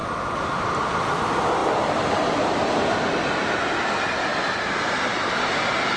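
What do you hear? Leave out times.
A long freight train rolling past close by.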